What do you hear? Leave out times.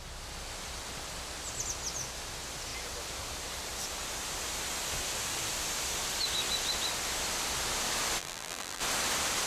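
Steady rushing noise with a low rumble underneath.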